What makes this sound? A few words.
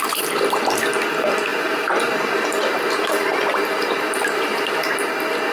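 sink water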